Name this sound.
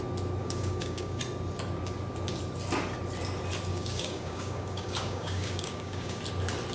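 handling noise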